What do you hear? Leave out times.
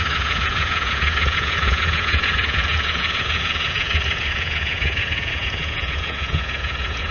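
HO scale model trains running on track.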